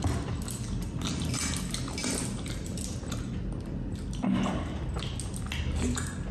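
Close-up eating sounds: chewing a chicken leg piece, with irregular wet mouth clicks and smacks. A single louder low thud comes about four seconds in.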